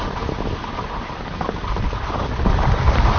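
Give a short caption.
Wind rushing over a GoPro's microphone while skiing, with skis scraping and sliding on packed snow.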